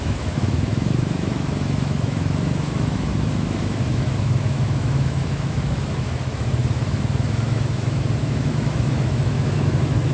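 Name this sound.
truck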